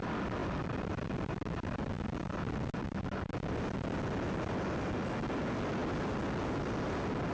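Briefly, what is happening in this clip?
Steady, very loud rush of wind on the microphone and road noise from a moving motorcycle, with the engine running underneath.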